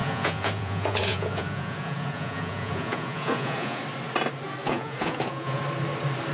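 Wooden spatula knocking and scraping against a frying pan while stir-frying shrimp and broccoli, with a scatter of sharp clacks about half a second in and again around three and a half to four and a half seconds in, over a steady background hum.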